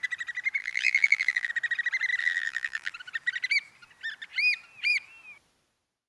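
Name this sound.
goose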